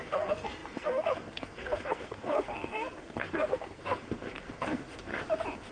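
Newborn Lagotto Romagnolo puppies, six days old, squeaking and whimpering in many short, bending cries while nursing, with small smacking clicks of suckling.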